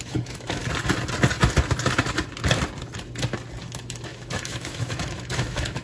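Clear plastic bag of fish-fry coating mix crinkling and rustling as it is handled, in many short irregular crackles.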